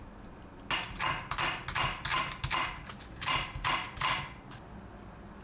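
Chef's knife slicing through crisp green onion onto a wooden cutting board. About ten quick cuts in two runs, with a short pause between them; the chopping stops well before the end.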